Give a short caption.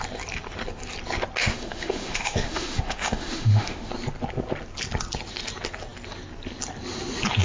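Close-up chewing of a turkey cheeseburger on a soft bun dipped in sauce, with many short, irregular mouth clicks and smacks throughout.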